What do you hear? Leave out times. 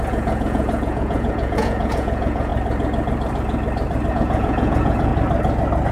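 Tractor engine running steadily as it drives a PTO-powered flat-die pellet mill through the shaft, the mill pressing feed into pellets.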